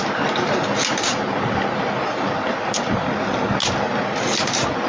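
A spring-loaded desoldering pump (solder sucker) snapping as it fires, five sharp clicks spread over a few seconds, the loudest about a second in and near the end: solder being sucked off transistor legs so they can be pulled from a TV board.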